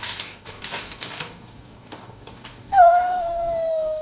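Packaging crinkling as a cake-mix box is handled, then, about three seconds in, a cat gives one long meow that sinks slightly in pitch and stops abruptly after about a second.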